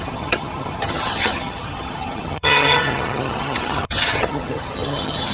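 Roadside traffic noise with a vehicle horn honking briefly about two and a half seconds in. A few sharp clinks of steel plates scooping rice on the iron griddle come near the start, and the sound drops out abruptly twice.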